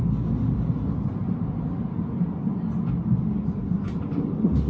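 Tram running along the track, heard from inside the car: a steady low rumble, with a few light clicks in the second half.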